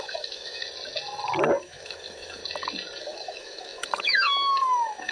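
Humpback whale calls heard underwater: a short rising-and-falling moan about one and a half seconds in, then a long call sliding down from high to low pitch near the end, over a steady crackle of the sea.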